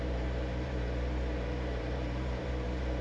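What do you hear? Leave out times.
John Deere 1025R compact tractor's three-cylinder diesel engine running steadily at a constant speed while the tractor mows.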